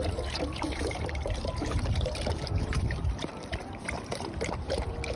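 Water pouring from a plastic jug into a steel dog bowl while a German Shepherd laps at the stream, then the dog lapping water from the bowl.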